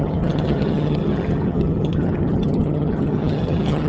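A steady low rushing noise, with scattered faint ticks from a Shimano Stradic Ci4 1000 spinning reel being wound in against a hooked golden trevally.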